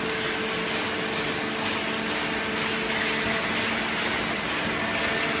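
Automatic horizontal carton baler running: a steady mechanical hum of its hydraulic power unit and feed conveyor, with a few steady tones that drop out about halfway through and return near the end.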